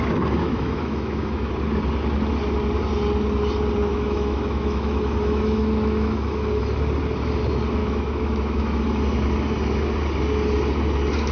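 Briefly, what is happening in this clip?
JCB 205 tracked excavator's diesel engine running steadily under work, with a few knocks and thuds as the bucket digs and dumps soil.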